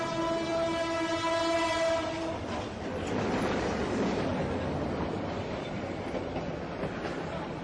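Diesel locomotive horn held on one steady note, cutting off about two and a half seconds in. The rough, noisy running of the train coming up to the crossing follows.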